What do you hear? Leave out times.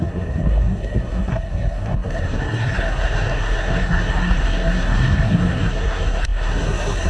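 Underwater ambience: a steady low rumble with hiss and a faint steady hum.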